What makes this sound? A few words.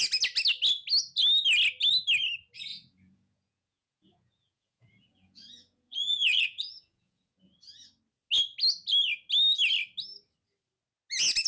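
magpie-robin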